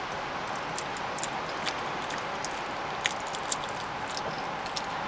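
A small white dog smacking and licking its lips, a scatter of faint wet clicks, over a steady hiss.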